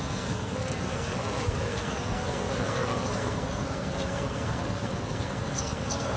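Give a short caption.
Steady hum of many honey bees buzzing on an opened hive's comb.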